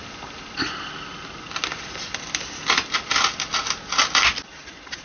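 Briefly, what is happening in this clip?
Hands working a small RC servo and its wires into a foam model-plane fuselage: scattered clicks and taps.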